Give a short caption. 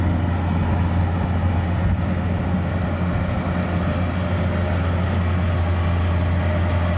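Diesel engine of a Kubota DC-93 crawler combine harvester running hard with a steady low drone as it crawls through deep mud.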